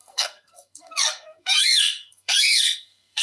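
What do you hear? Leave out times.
Indian ringneck parakeet calling in a run of shrill screeches.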